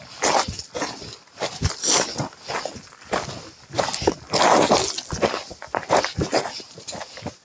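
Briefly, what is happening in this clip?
A hiker's footsteps on a mountain trail, an irregular run of scuffs and clicks as he walks downhill.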